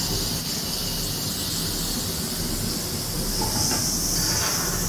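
Sliced peppers, onions and tomatoes sautéing in annatto oil in a skillet over a gas burner: a steady sizzle that turns a little brighter near the end.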